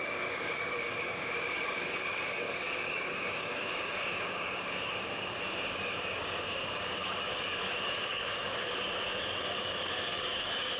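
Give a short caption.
Steady mechanical drone of a passing large container ship and its tugboat, their engines and machinery running.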